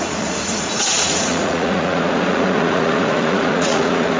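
A Caterpillar scrapyard material handler with an orange-peel grapple runs close by as it handles scrap. There is a hiss, then a sharp clank about a second in, then a steady hum.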